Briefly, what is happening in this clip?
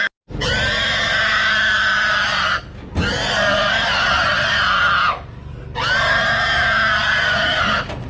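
A large, fat domestic pig screaming in long, loud squeals, one after another with short breaks for breath, in distress at being restrained and forced back onto a truck.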